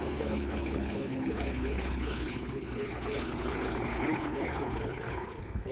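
Beechcraft 18's two Pratt & Whitney R-985 radial engines droning in a low flypast, the pitch falling as the aircraft passes overhead and draws away.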